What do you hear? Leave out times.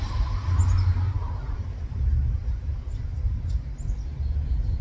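Low, unsteady rumble of wind on the microphone outdoors, with scattered light clicks and taps of small parts being handled during the wiring work.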